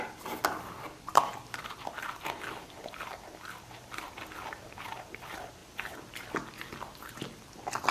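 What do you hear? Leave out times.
A dog biting and chewing small round cookies.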